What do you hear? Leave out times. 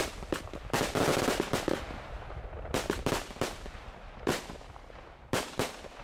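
Firework batteries firing a dense barrage of shots.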